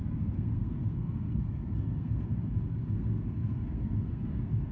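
Steady low rumble of a Boeing 737-800's CFM56 engines and rushing airflow, heard inside the passenger cabin during the descent to landing with the flaps extended.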